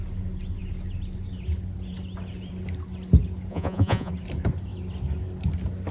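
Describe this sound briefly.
A scatter of sharp knocks and clicks.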